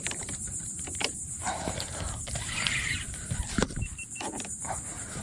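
Spinning reel being cranked and the rod handled while fighting a hooked tarpon: irregular clicks and rattles over a steady high hiss.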